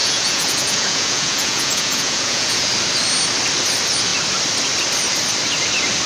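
Steady outdoor background hiss, even and unbroken, with a few brief bird chirps scattered through.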